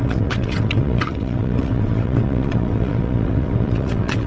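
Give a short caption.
Tarot cards being handled and laid down.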